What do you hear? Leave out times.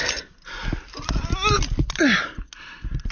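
A climber breathing hard, with sighs and short voiced groans of effort between breaths. There are a few short knocks in between.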